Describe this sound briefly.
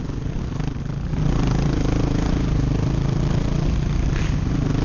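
Dirt bike engine heard from the rider's helmet, repeatedly revving up and easing off, with knocks and clatter from the rough trail.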